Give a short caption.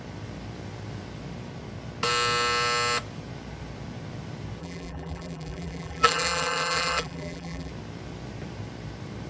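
Telephone ringing with a buzzing ring.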